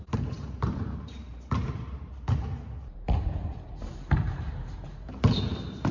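Basketball being dribbled on an indoor court, sharp bounces roughly once a second, with a short high squeak near the end.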